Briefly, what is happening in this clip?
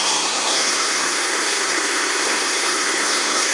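Brass shower valve body being worked onto the pipe stub by hand: squeaks, scrapes and sharp metal clicks.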